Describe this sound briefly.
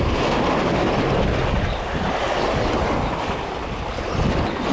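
Sea surf washing against the jetty.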